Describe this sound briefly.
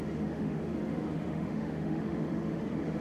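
Camper van driving steadily, its engine and tyre noise a constant low drone heard from inside the cab.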